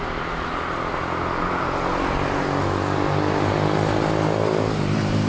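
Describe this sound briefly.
Low-floor electric tram pulling away from the stop.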